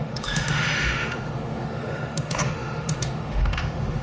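Computer keyboard keys and mouse buttons clicking, several sharp separate clicks spread out with gaps between them. A short soft rushing noise comes about half a second in.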